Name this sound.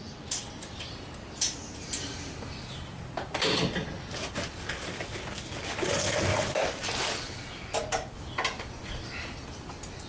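wrench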